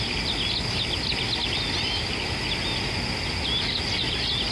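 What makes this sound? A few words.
birds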